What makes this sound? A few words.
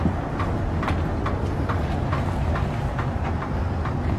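footsteps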